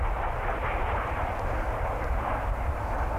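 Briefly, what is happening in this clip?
Low-flying F-15 fighter jet passing.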